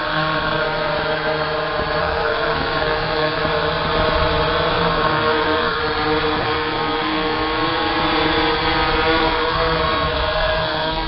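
Tovsto Aegean brushless GPS quadcopter hovering, its propellers giving a steady hum of several pitched tones that waver slightly as it holds position against the breeze. A low wind rumble buffets the microphone underneath.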